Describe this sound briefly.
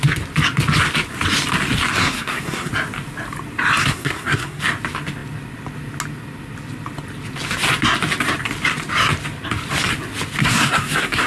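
Welsh corgi panting in irregular bursts during rough play with a cat, mixed with scuffling of paws and bodies on the floor mat.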